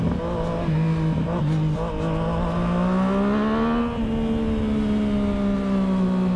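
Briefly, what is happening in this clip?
Motorcycle engine pulling away from low revs.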